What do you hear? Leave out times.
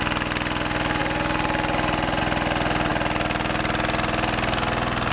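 Two-wheel hand tractor's single-cylinder diesel engine running steadily under load, pulling cage wheels through paddy mud.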